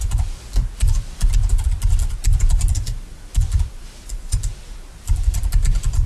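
Computer keyboard typing in quick runs of keystrokes as an email address and password are entered, with a pause about four seconds in and a sharper click near the end.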